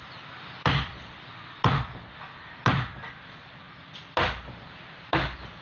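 Wooden mallet striking wood along a boat's gunwale: six sharp knocks about a second apart, with a slightly longer gap after the fourth.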